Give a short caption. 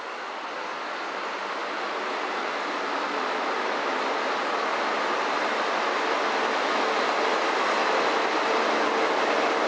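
A single-car train running along the station platform past close by.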